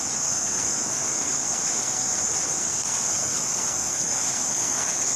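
Steady, high-pitched drone of an insect chorus, with faint hoofbeats of a horse cantering on sand coming in near the end.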